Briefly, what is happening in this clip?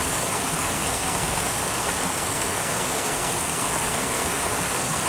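Small mountain stream rushing over stones, a steady, even rush of water.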